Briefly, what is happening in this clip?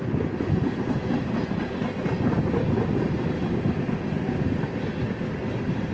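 BNSF freight train's cars rolling past at close range: a steady rumble of steel wheels on rail with clicking over the rail joints.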